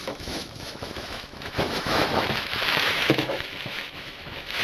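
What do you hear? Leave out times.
Crackly rustling with many small clicks from handling, as things are moved about and the camera is handled.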